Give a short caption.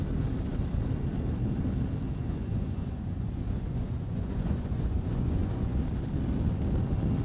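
Wind rushing over the camera microphone at riding speed, with the Yamaha YZF600R sport bike's inline-four engine holding a steady drone underneath.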